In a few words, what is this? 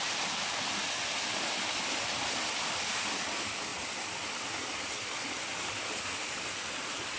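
waterfall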